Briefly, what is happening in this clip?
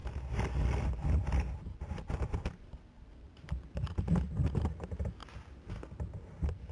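Handling noise of the camera being moved around the equipment.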